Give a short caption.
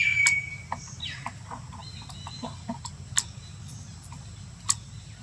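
Birds calling: short chirps that slide down in pitch, repeated in scattered groups, over a faint steady low hum.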